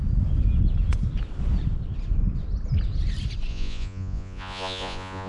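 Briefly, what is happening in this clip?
Songbirds chirping over the gusty rumble of wind on the microphone.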